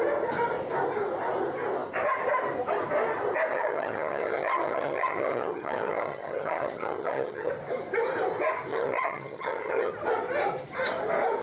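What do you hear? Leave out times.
Dogs in a shelter kennel barking and yelping in a continuous din.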